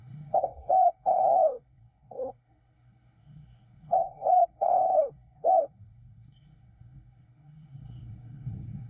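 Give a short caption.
Spotted dove cooing.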